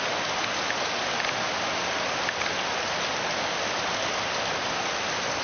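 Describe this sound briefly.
Heavy rain falling steadily on wet ground and standing water, an even downpour with a few faint louder ticks.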